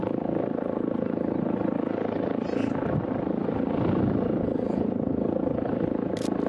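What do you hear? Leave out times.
Controlled-explosion demolition of a high-rise block of flats.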